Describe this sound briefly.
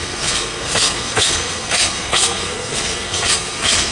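Wheels of a long freight train of hopper wagons clacking over rail joints as it rolls slowly past.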